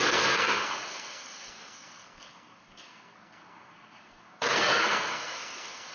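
A 500-gram fireworks cake firing two volleys of colour comets about four and a half seconds apart. Each volley is a sharp bang as a fan of tubes lifts its comets at once, trailing off over about a second.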